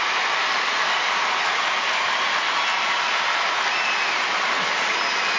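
Large audience applauding steadily, a dense, even wash of many hands clapping.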